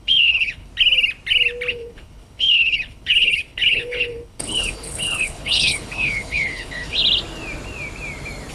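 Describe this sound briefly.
Narrow-billed woodcreeper singing.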